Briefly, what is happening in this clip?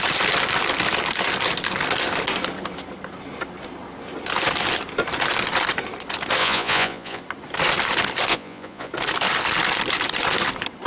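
Plastic marinade bag crinkling in four bursts as pigeon strips are pulled out of it and laid on a dehydrator's plastic tray. A few sharp clicks come just before the first burst.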